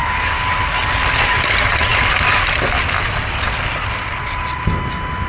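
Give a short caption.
Onboard sound of a Tamiya Wild Willy 2 electric RC car driving over leaf litter: a steady low rumble from the chassis and wheels under a thin steady whine.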